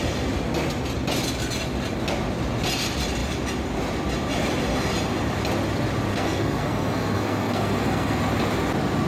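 Train running along the rails: a steady rumble and hiss, with sharp clacks of the wheels over rail joints at uneven intervals.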